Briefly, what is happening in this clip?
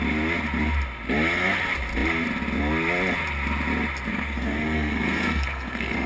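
Dirt bike engine revving up and down over and over as the throttle is worked along a trail.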